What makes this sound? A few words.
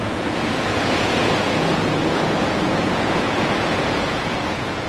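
foghorn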